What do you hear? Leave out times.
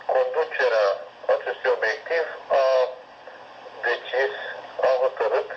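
A man speaking over a telephone line, his voice thin with the low end cut away.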